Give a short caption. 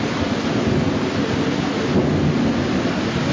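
Heavy monsoon rain pouring steadily: a loud, even hiss with a deep rumble underneath.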